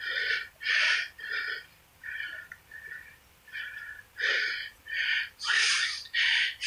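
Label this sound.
breathing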